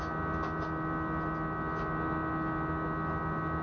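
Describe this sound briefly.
Cabin noise of an Airbus A319 in flight, heard from a window seat beside the engine: a steady jet-engine drone with several constant tones over the rush of air.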